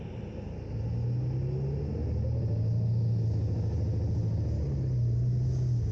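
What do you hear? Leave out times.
Interior of a 2022 New Flyer Xcelsior XD40 diesel transit bus. A steady low rumble for the first part.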